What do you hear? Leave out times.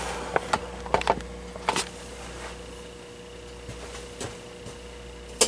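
Handling noise.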